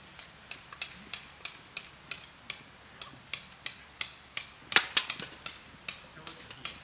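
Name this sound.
hammer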